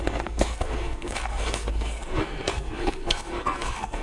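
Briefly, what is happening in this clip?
Close-miked biting and crunching of refrozen, snow-like ice: a dense, steady run of crisp crackles as mouthfuls are bitten off and chewed.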